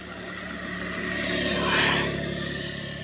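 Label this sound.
vehicle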